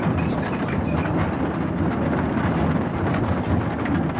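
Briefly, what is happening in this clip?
Small park train's open wooden passenger car running along narrow track, heard from on board: a steady rumble of wheels on rail with rattling clatter.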